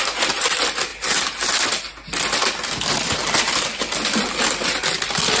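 Paper and plastic packaging rustling and crinkling in rapid, irregular crackles as items are handled and put back into a bag.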